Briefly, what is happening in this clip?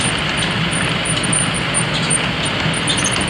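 HO-scale model passenger coaches rolling along model track: a steady, light running rattle with frequent small clicks as the wheels pass over rail joints.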